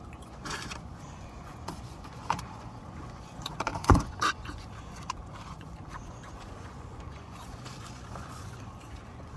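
Small clicks and knocks from handling fast-food cups, straws and a spoon while eating in a car, the loudest knock about three and a half seconds in, over a low steady hum.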